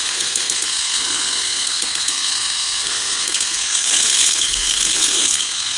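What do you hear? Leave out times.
K'nex Electric Inferno roller coaster running: a steady, dense clicking from its motorised chain lift.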